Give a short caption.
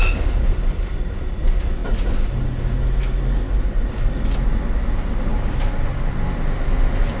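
Y-train diesel railcar running steadily, heard from the driver's cab as a low drone with scattered clicks.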